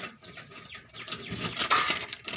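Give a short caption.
A steel door's lock and lever handle being worked with a key: metallic clicks and rattles, mixed with the crinkling of the plastic protective film wrapped over the door.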